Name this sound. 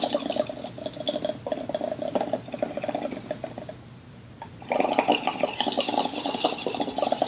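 dab rig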